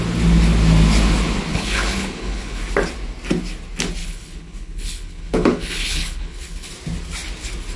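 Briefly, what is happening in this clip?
Hand trowel scraping and smearing grout along the joint between wall and floor tiles, an irregular rubbing and scraping with a few sharp taps of the blade.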